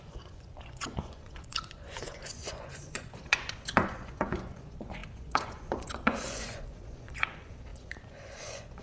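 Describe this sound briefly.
Close-up mouth sounds of someone chewing a crunchy chaat of fried chips and crisp instant noodles, with many short sharp crunches.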